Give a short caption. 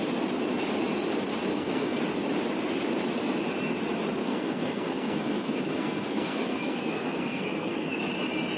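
Sri Lanka Railways Class M7 diesel-electric locomotive, GM 8-645E two-stroke V8, approaching with its train.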